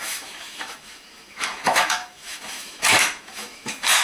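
The metal arm tube of a toilet seat riser being pushed into the plastic riser's socket: a few short clicks and knocks, a small cluster about two seconds in and sharper single ones about three and four seconds in.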